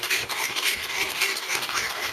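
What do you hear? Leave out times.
1929 Lister A single-cylinder stationary engine running on TVO with a steady, rapid beat, working hard under load as it belt-drives a power hacksaw, with the saw's reciprocating strokes cutting brass plate mixed in.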